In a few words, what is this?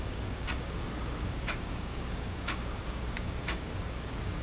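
clock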